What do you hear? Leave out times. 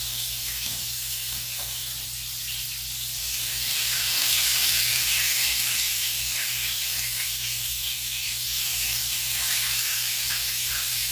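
Battered cauliflower pieces frying in hot oil in a pan, sizzling steadily.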